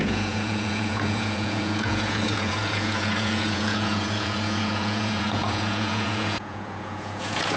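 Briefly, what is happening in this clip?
Steady electrical hum.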